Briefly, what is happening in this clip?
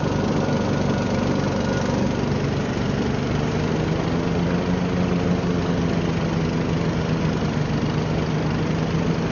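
Riding lawn mower engine running steadily while it cuts tall, thick grass.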